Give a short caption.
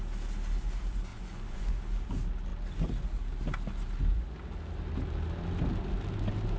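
Car driving on wet city streets in the rain: a steady low road-and-tyre rumble with the hiss of rain and wet road, and scattered short knocks.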